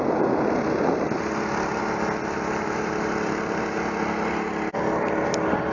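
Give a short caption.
An engine running steadily at a constant speed, a hum of unchanging tones without a break.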